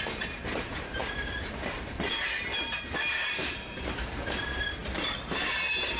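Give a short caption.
Freight train cars rolling past, wheels clattering over the rails, with short high-pitched wheel squeals coming and going throughout.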